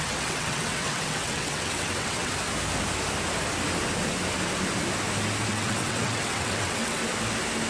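Waterfall's steady, even rush of water pouring down a rock face and splashing onto the rocks below.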